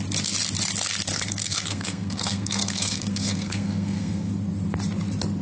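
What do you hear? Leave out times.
A trading-card booster pack's wrapper being torn open and crinkled, with cards being handled.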